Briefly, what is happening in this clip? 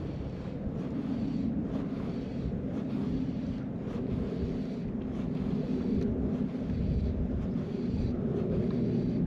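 Wind on the microphone over choppy loch water: a steady rushing that swells and eases.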